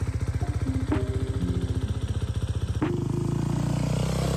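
Motocross dirt bike engine idling with a rapid, even pulse. About three seconds in there is a click, and the engine note turns smoother and slightly louder.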